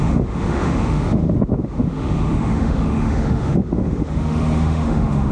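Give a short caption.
JAC truck's diesel engine running steadily with road and wind noise, heard from inside the cab.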